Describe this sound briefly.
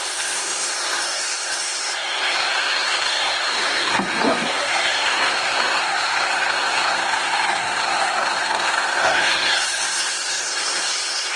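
Two-stroke chainsaw cutting through a wooden log.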